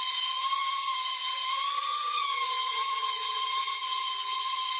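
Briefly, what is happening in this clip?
A small high-speed motor runs with a steady high-pitched whine.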